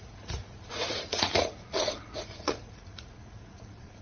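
Short rustles and light clicks of test probe leads being handled and touched against an LED lamp's chip board, clustered in the first three seconds, over a faint steady low hum.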